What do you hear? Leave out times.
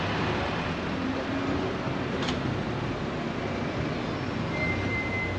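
Steady street traffic noise of vehicles running and passing, with a low hum and a couple of short clicks.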